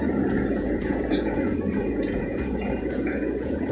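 Samsung top-load washing machine running its Eco Tub Clean cycle, a low steady hum with a faint wash of noise.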